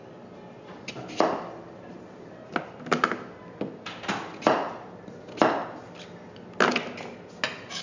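A kitchen knife chopping butternut squash on a wooden cutting board: about ten sharp, irregular cuts starting about half a second in.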